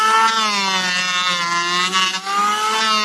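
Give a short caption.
Electric hand planer's motor whining as it shaves a wooden board, its pitch sagging each time the blades bite and rising again as the load eases.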